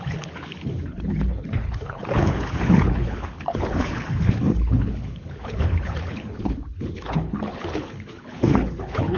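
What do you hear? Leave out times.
Wind buffeting the microphone in uneven gusts, with water lapping against a small aluminium boat's hull.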